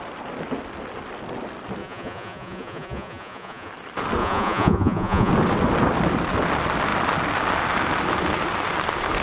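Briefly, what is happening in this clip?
Wind buffeting the microphone and lake water splashing against a canoe on choppy water.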